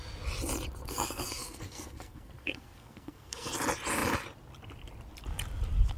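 People eating spicy stir-fried chicken and udon noodles with chopsticks: two long noodle slurps, about half a second in and again around three and a half seconds in, with chewing and small clicks between them. A low thump comes near the end.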